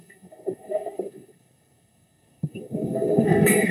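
A man's faint mouth noises in the first second and a half, then, after a short silence, a man clearing his throat near the end.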